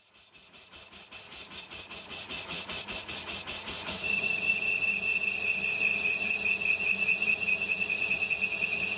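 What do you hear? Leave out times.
Metal lathe taking a heavy facing cut in 4140 steel with a carbide insert under spray mist coolant.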